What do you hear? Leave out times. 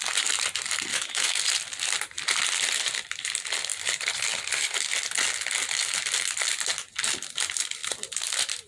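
Clear plastic bag crinkling continuously as it is handled and opened.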